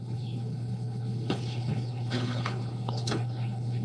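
Steady low hum of room or equipment noise, with a few faint short clicks scattered through it.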